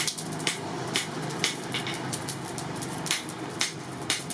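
Coal forge with its electric blower running, a steady rushing noise with a low hum under it. Sharp metallic clinks come about twice a second throughout.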